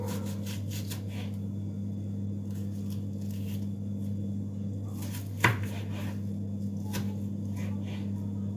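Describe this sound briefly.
Kitchen knife slicing onions on a wooden cutting board: irregular light clicks as the blade meets the board, over a steady low hum.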